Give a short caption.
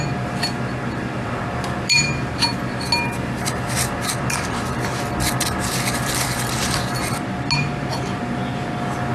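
Wooden spoon knocking against a white ceramic mixing bowl as dry baking ingredients are tipped in.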